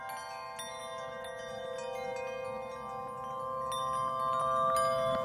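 Ringing chime tones: new notes struck every half second or so and left to ring over one another, with a low drone growing louder about three and a half seconds in.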